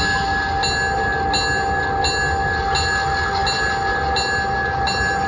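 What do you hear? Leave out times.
G-scale Santa Fe NW-2 diesel switcher model running on garden track, its motor and wheels rumbling on the rails.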